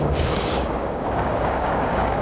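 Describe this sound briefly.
Car driving fast.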